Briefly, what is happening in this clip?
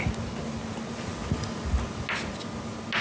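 Chalk on a blackboard: a few short, sharp strokes and taps as an equation is written, over near-silent room tone with a faint steady hum.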